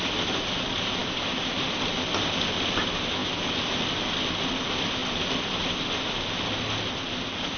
Soundscapes > Indoors
lluvia en el patio
Sonido de la lluvia cayendo sobre un patio techado. Grabado con Tascam DR-05X / Sound of rain falling on a covered patio, recorded with Tascam DR-05X